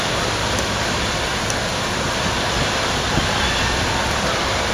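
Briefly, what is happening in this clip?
Wind buffeting the microphone over a steady low rumble of ship engines as a harbour tug tows a Great Lakes freighter upriver.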